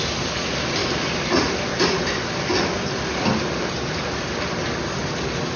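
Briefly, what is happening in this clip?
Food sizzling in a hot pan: a steady hiss that swells and fades, with a few small pops and knocks.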